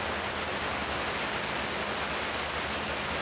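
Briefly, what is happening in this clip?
Steady rain falling on the river and grass.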